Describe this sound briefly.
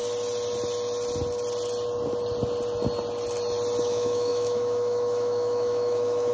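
PowerForce upright vacuum cleaner running with a steady whine, sucking lint and debris off carpet through its hose wand. Scattered clicks and knocks sound throughout as debris goes up the hose.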